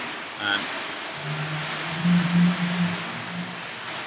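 A short 'um', then a person's low, hummed 'mmm' held for about two seconds, over a steady background hiss.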